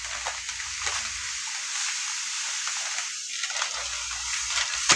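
Dry grits pouring in a steady stream from a bag into a plastic jar: an even hiss, with a short click near the end.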